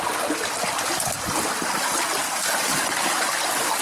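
Steady rushing of a stream in full flow, with a few sharp crackles and rustles of dry bramble stems being pushed aside underfoot.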